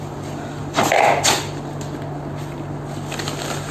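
Rubber gloves being pulled on over one another: a short burst of rubber rubbing and stretching about half a second in that ends in a sharp snap, and a small click near the end, over a steady low hum.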